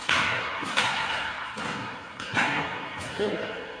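Jumping stilts landing on a hard gym floor: several sharp thuds at uneven spacing, each followed by a short echo from the hall.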